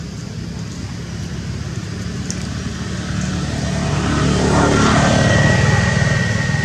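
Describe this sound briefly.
An engine passing by.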